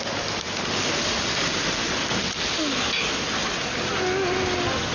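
Racks of ribs sizzling on a hot grill, a steady crackling hiss, with a few sharp clicks of metal tongs against the grill grate.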